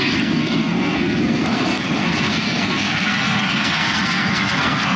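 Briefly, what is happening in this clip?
Aero L-39 Albatros jet's single turbofan engine at takeoff power during its takeoff run on a wet runway.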